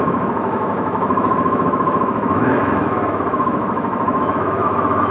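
Honda Africa Twin's parallel-twin engine running steadily at low road speed, heard from the rider's seat.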